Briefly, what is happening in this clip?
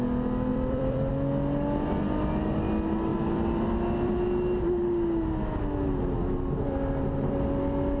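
Race-prepared car's engine heard from inside the cabin, driven hard around a circuit.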